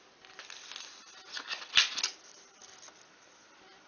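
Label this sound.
scissors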